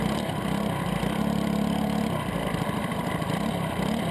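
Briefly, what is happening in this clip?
Caged dirt kart's single-cylinder Briggs & Stratton Animal engine heard onboard.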